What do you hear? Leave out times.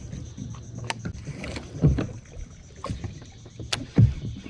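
Small boat on the river: scattered sharp clicks and dull knocks against the hull, with light water sounds, over a faint steady low hum.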